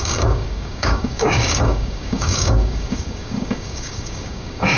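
Metal clicks and scraping of a wrench turning the drive screw of a two-arm gear puller, drawing the inner primary bearing race off a Harley-Davidson Dyna's main shaft. A sharp click about a second in, then several short scraping rasps.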